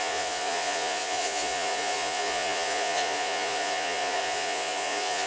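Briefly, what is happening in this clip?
Beef slices sizzling on a tabletop electric grill over a steady whirring hum with a faint whine, with a few light clicks of chopsticks on the grill.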